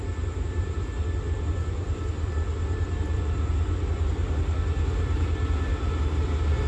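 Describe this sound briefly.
SRT QSY-class diesel-electric locomotive drawing a passenger train into the station, its engine drone growing steadily louder as it approaches and comes alongside.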